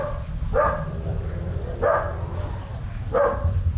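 A dog barking: four single barks spaced about a second apart.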